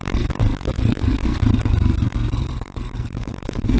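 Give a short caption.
Dirt bike engine heard while riding.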